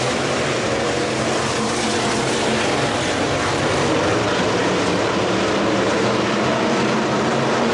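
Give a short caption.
A pack of factory stock dirt-track race cars running laps together, a steady mix of several engine notes overlapping.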